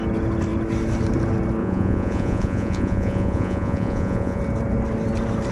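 Electric bow-mount trolling motor running with a steady low hum, its pitch stepping up about halfway through.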